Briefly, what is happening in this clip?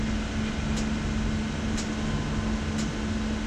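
Igniter plug of a Pratt & Whitney PW1100G engine sparking during an ignition test.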